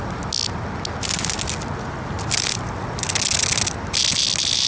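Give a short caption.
A cicada's distress buzz as it is gripped by an attacking wasp: harsh, high-pitched bursts that come and go irregularly.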